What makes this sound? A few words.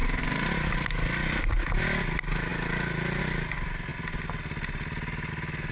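dirt bike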